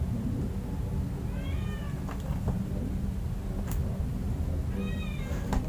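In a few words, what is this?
kitten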